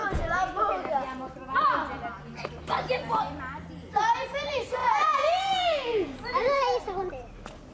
Kids & Teachers at the public park.
Recorded with a SONY IC RECORDER ICD-PX440
Serra De Conti AN, Italy, 26 May 2018